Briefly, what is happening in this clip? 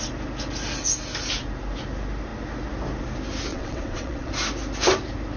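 Knocks, scrapes and a few short squeaks as a thin strip of insulation is pressed into place along the edge of a van's ribbed steel cargo floor.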